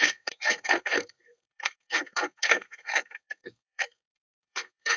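European starling pecking at seed in a plastic feeder tray right beside the microphone: quick, irregular taps and clicks in clusters, with short gaps.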